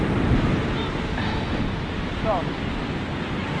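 Small waves washing steadily onto a sandy beach, with wind on the microphone.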